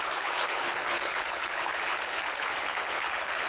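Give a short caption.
Audience applauding.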